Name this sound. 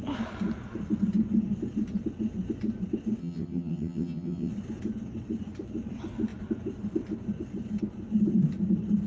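woman moaning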